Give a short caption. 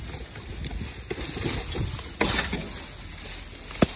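Plastic trash bags and bubble wrap rustling and being shoved about inside a dumpster, over a low rumble.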